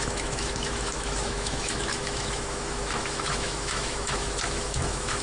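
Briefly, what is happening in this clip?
Hands rubbing and washing raw chicken feet in water in a stainless steel bowl.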